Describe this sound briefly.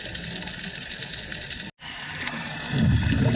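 Scuba diver breathing through a regulator underwater.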